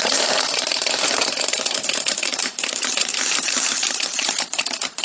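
Plastic wind-up toys running on a hard floor: their clockwork gears give a fast, dense clicking rattle.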